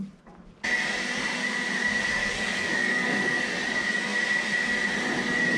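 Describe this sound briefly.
Handheld blower running with a steady high whine, blowing sawdust out of a bandsaw mill's blade housing during a blade change.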